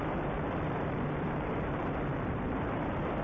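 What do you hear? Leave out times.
Electric motor and propeller of a Dynam T-28 Trojan RC model plane running steadily in flight, heard from an onboard camera through heavy wind noise.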